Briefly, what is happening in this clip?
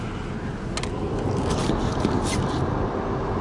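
Steady road and engine noise heard inside a moving car's cabin.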